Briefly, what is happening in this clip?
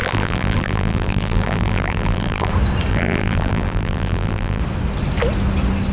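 Brief splashing of a small hooked catfish as it is drawn through the shallows and lifted out of the water.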